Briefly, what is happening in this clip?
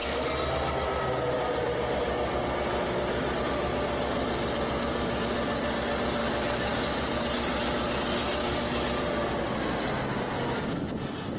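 A freight train of an EMD GP9 diesel locomotive and empty tank cars rolling past, with the rumble of wheels on rail.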